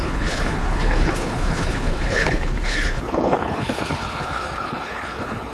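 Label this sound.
wind noise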